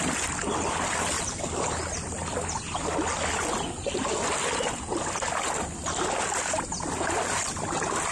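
Footsteps wading through shallow floodwater, a splashing slosh about once a second.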